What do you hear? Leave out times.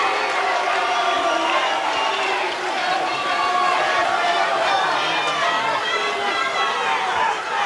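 Rugby league crowd in the stands: many voices shouting and chattering over one another at a steady level, with no single voice standing out.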